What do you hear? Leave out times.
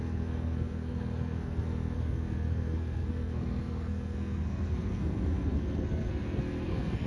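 5 hp Coleman outboard motor running steadily under way, pushing a small boat along the river.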